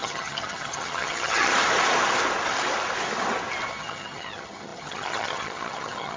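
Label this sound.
ocean waves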